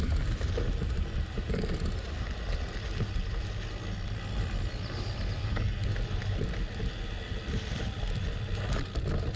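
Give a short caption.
Gravel bike rolling on a gravel road: steady tyre noise with scattered sharp clicks from stones and bike rattle, over a continuous low rumble of wind on the microphone.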